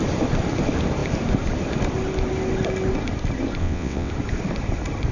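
Wind buffeting the microphone over waves washing against jetty rocks, a steady rough noise.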